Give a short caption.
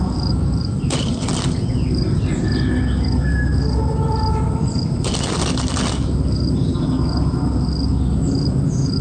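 Insects chirping in a steady, high-pitched pulsing rhythm over a low outdoor rumble, broken by a few brief sharp noises.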